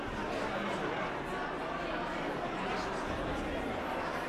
Altes Gymnasium, Oldenburg, Deutschland - entrance hall ambience
entrance, main hall, school starts after summer holidays, ambience
(Sony PCM D50, Primo EM172)
Oldenburg, Germany, August 2018